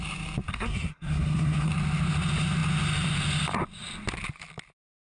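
Steady drone of a tow boat's engine with the rush of water and wind while water skiing, heard at the skier's hand-held camera, with a few knocks as the camera is handled. It cuts off abruptly near the end.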